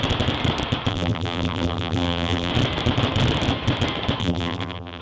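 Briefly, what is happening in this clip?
Aerial fireworks going off.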